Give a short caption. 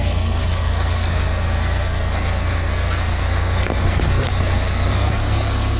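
Diesel tractor engine running steadily under load as it pulls a disc plough cutting a furrow.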